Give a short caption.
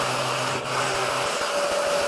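Mirka Deros random orbital sander running steadily while sanding a plywood piece.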